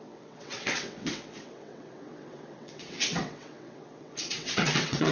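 A cat's paws thumping and skittering on a hard floor as it pounces after a light: a few quick knocks about half a second in, one more in the middle, and a longer, louder flurry near the end.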